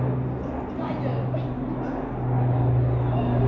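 A steady low-pitched hum that dips briefly a couple of times, with faint talk of passers-by.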